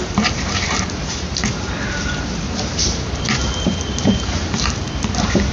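Spoon stirring a thick paste in a small glass bowl: faint, scattered clicks and scrapes against the glass, with one sharper click a little past halfway and a few brief high squeaks.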